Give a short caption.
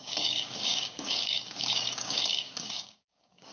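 Raw groundnuts being stirred with a spatula while they dry-roast in a pan, the nuts rattling and scraping against the metal.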